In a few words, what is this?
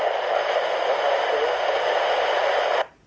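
radio scanner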